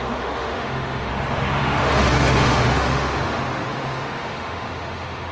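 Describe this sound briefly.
Locomotive-hauled intercity passenger train passing at speed, its wheels running loud on the rails.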